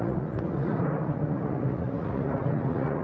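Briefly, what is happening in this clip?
Steady loud low noise of an outdoor walk.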